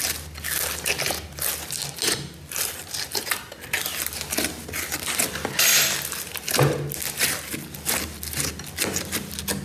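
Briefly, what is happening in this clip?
Foamy white slime being squeezed and kneaded by hand in a glass bowl: irregular crackling and popping, with a few louder pops among them.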